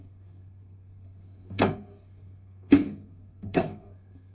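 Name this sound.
sewing machine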